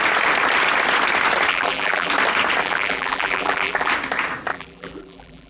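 Theatre audience applauding, many hands clapping, fading out about four seconds in.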